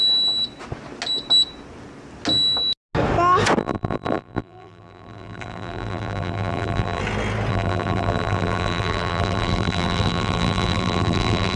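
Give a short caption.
Portable air conditioner's control panel beeping as its buttons are pressed.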